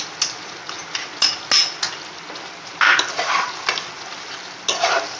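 Metal spatula stirring chicken curry in a nonstick pan over a steady sizzle, working in freshly added poppy-seed and cashew paste. Short clicks of the spatula on the pan, with louder scrapes about two and a half seconds in and again near the end.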